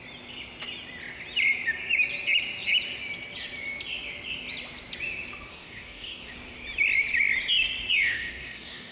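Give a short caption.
Birdsong: many small birds chirping and twittering in quick clusters of short notes over a faint steady hum.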